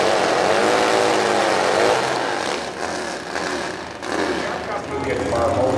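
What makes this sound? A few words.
motorcycle engine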